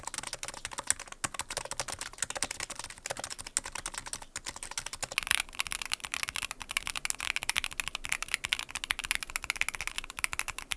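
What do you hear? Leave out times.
Continuous typing on a Topre REALFORCE GX1 with electrostatic capacitive silent switches: a fast, even run of soft, muted keystrokes. In the last stretch it changes to typing on a Keychron Q9 Plus mechanical keyboard with Durock Ice King linear switches and ceramic keycaps, which has a different, deeper keystroke sound.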